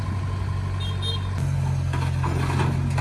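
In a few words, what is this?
bulldozer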